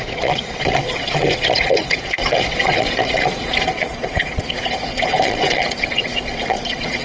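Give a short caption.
Water splashing and trickling around a racing canoe as it is paddled: irregular splashes of paddle blades entering and leaving the water over a steady wash along the hull.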